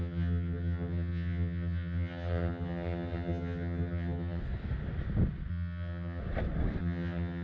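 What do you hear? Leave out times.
Wind buffeting the microphone over a steady low rumble, with a few faint clicks.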